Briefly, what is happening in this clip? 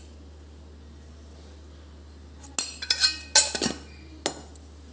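Wooden spatula knocking and scraping against a glass mixing bowl while stirring rice flour into thick gram-flour batter.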